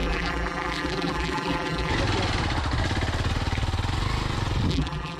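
Single-cylinder 200 cc motorcycle engine running hard under load as the bike climbs a steep off-road slope.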